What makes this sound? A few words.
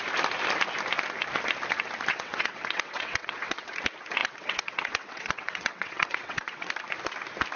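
applause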